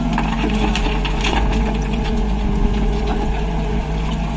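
Case 770 backhoe loader's diesel engine running under load as the backhoe bucket digs into stony soil. A steady whine comes in about half a second in, with a few sharp knocks of stones against the bucket.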